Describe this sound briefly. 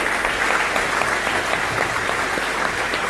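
An audience clapping.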